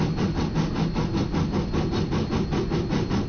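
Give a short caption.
Rio Grande Southern No. 20, an 1899 4-6-0 ten-wheeler steam locomotive, running steadily along the track. A dense, rapid, even rhythm keeps up throughout, with a faint steady high tone underneath.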